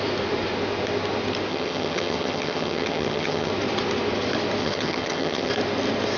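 Small screwdriver turning a screw into a plastic PIR sensor housing: faint, irregular ticks and clicks, with a sharper click near the end.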